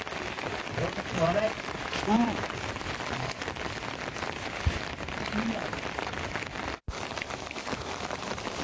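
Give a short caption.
Steady rain falling, an even hiss throughout.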